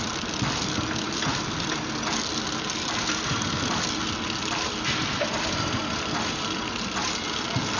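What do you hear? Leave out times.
ASL-1000 shrink sleeve labeling machine running with aerosol cans, a steady mechanical hum with a high tone and rapid clicking from the sleeve cutter and can conveyor.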